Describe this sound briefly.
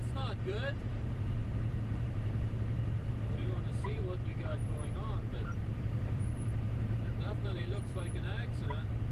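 Semi-truck's diesel engine droning steadily in the cab while cruising on the highway.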